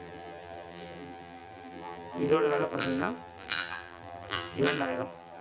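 Light metallic clinks and knocks of an aluminium candle mould being handled, several of them in the second half, over a steady low hum. A voice is heard in the background alongside the clinks.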